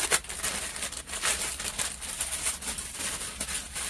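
Plastic packaging crinkling and rustling as it is handled, a run of irregular crackles and rustles.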